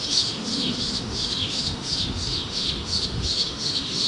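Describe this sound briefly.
Birds chirping continuously in rapid, high-pitched notes.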